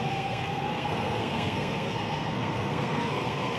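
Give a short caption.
TRA EMU3000 electric express train pulling out of an underground station past the platform.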